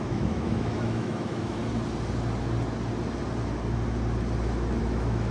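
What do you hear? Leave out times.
Electric commuter train running, a steady low rumble with a constant hum.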